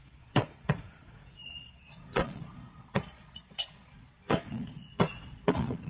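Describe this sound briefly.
Small glass liquor bottles clinking as they are pulled one by one from jacket pockets and set down on a table among rows of other bottles.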